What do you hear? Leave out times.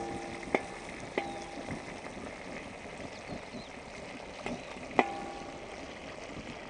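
Food sizzling loudly in a metal frying pan, a steady hiss that starts and stops abruptly. Afterwards it is quieter.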